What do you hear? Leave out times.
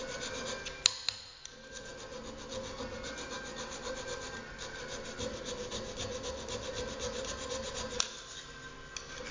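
Hand file worked back and forth in steady strokes over a silicon bronze weld, filing the high spot down.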